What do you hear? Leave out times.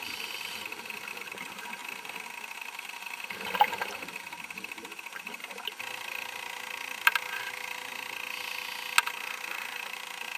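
Underwater recording from a diver's camera: a steady mechanical hum made of several fixed tones.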